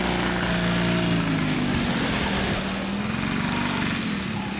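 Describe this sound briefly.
Model aircraft engine and propeller droning.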